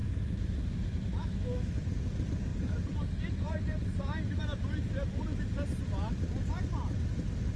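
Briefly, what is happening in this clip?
Quad bike (ATV) engine idling steadily close by, with people talking in the background.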